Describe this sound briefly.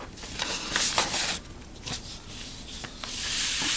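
Paper being handled: rustling and rubbing.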